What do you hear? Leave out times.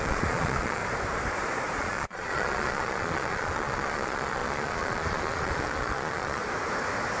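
Muddy floodwater spilling over a river weir and churning into white water below it: a steady rushing hiss.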